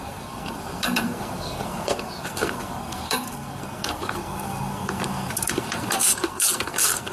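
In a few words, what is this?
ratchet wrench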